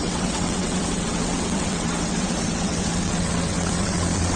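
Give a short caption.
MM Punni CS model multi-crop thresher running steadily while threshing chickpeas: a loud, even low mechanical hum under a continuous hiss.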